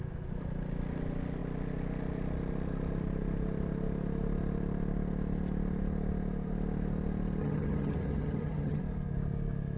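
Honda CRF300L's single-cylinder four-stroke engine running steadily while riding at a constant road speed.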